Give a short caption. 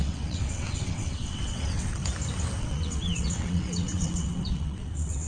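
Many small birds chirping and calling over a steady low rumble.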